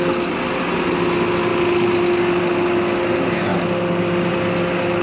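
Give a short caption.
Tractor engine idling steadily, with an even, unchanging hum.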